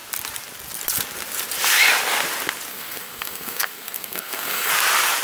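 A smouldering tinder bundle of pine needles and dry twigs crackling, with one sharp snap about a second in. Two swells of breathy rushing noise, each about a second long, rise and fade over the crackling.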